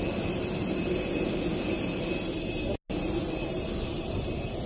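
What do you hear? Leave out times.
Steady roar of jet aircraft turbines on the apron.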